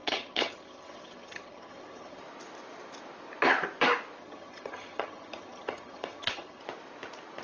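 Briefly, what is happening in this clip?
Sleeved trading cards handled on a playmat.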